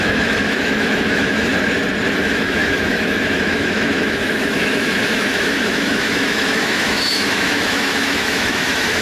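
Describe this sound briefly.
Passenger train coaches rolling on the rails at speed, heard from an open coach window: a steady running noise with a thin, steady high wheel squeal as the train takes a curve.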